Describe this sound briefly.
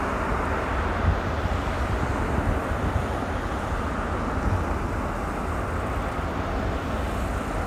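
Police vehicles (SUVs and a pickup) driving past one after another, a steady wash of tyre and engine noise with a deep rumble underneath.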